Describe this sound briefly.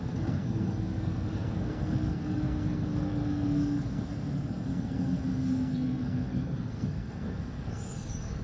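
Inside a moving city bus: its engine hum and road rumble, the engine pitch slowly rising and falling several times as the bus speeds up and slows down.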